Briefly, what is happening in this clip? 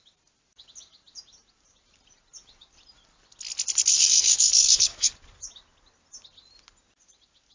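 A small songbird singing.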